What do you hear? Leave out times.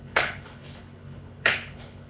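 Fingers working the tucked flap of a small cardboard box open: several sharp clicks and snaps of card, spaced irregularly.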